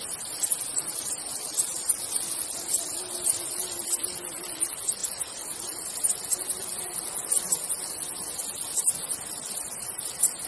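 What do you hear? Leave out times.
A dense chorus of insects chirring: a steady, high-pitched, rapid pulsing.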